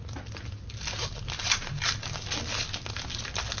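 Foil trading-card pack wrapper being torn open and the cards slid out, the wrapper rustling and crackling in irregular short bursts.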